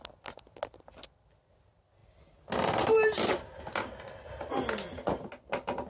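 Handling noise from a camera being turned by hand: a few light clicks, a short pause, then loud rubbing and scraping against the microphone for about three seconds before it dies away.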